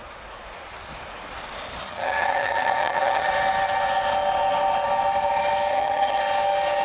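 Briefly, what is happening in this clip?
LNER A4 streamlined steam locomotive approaching at speed with its train, growing steadily louder.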